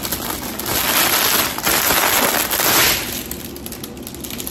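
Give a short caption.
Clear plastic packaging crinkling and rustling as it is handled and opened, in several bursts.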